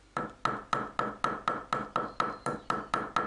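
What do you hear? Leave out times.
Small steel-faced hammer tapping rapidly and evenly on a steel bench block, flattening a thin piece of metal laid between sheets of paper.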